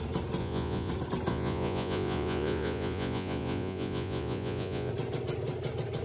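Aprilia RS 125's single-cylinder two-stroke engine idling steadily with an even, rapid firing beat.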